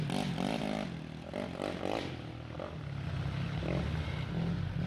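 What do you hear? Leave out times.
Land Rover Defender 110's Td5 five-cylinder turbodiesel revving and labouring as the truck crawls through deep clay ruts, rising and falling with the throttle.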